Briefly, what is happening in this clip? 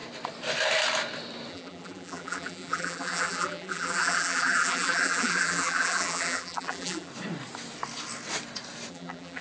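Clamps and wood being worked as a plank is fastened to a wooden boat hull: stretches of rasping and scraping that come and go several times, with a few sharp knocks and clinks of metal and wood.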